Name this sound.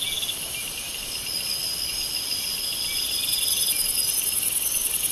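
owl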